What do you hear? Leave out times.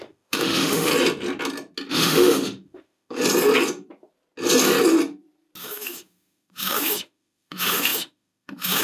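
Long flat hand file pushed in repeated strokes across metal clamped in a bench vise, a rasping scrape on each stroke. After a few faint taps.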